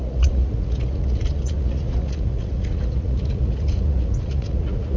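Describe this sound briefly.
Female northern cardinal pecking and cracking seed on a snow-dusted wooden board close by: irregular small clicks, with a few short high chips, over a steady low rumble.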